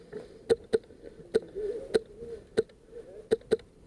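VFC SCAR-L airsoft electric rifle firing single shots: about seven sharp cracks at irregular intervals, some in quick pairs.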